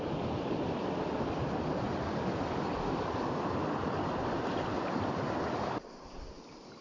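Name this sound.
river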